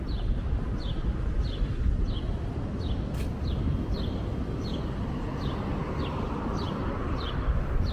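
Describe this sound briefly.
City street ambience.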